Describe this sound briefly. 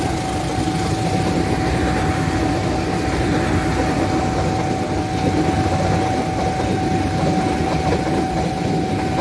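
Passenger train coaches rolling past close by, the wheels clattering steadily over the rails.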